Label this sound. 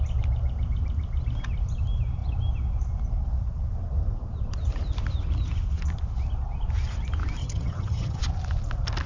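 birds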